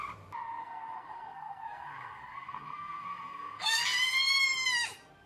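Toy RC car's electric motor whining steadily as it drives over gravel, then a loud tire screech about three and a half seconds in, lasting just over a second and dropping in pitch as it ends.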